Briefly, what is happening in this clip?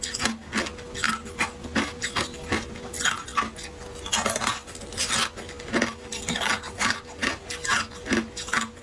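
Thin, clear ice being bitten and crunched close to the microphone.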